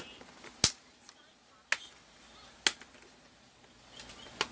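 Five sharp plastic clicks, roughly a second apart, from the laptop being handled.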